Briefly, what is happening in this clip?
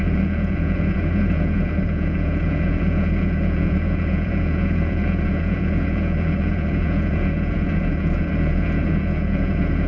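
Quad (ATV) engine running steadily at an even cruising speed, with no change in revs.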